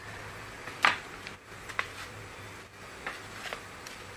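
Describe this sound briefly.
Hot oil sizzling in a frying pan as salted fish fry, with scattered knocks and scrapes of a plastic spatula against the pan.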